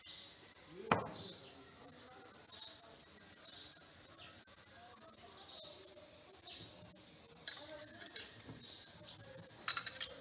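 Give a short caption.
Steady shrill drone of insects, with a few sharp knocks over it.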